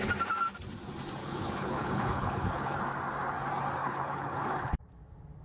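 A steady rush of vehicle-like noise that builds over about a second and holds, then cuts off suddenly about four and a half seconds in, with a low steady hum beneath it. A few faint clicks come before it.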